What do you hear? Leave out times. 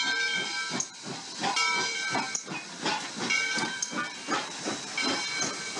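A steam locomotive passing close at low speed.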